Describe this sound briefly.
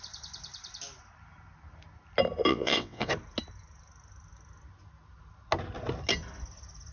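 Lidded china canisters and dishes being handled, clinking and knocking against each other and the table in several short clusters of sharp clinks.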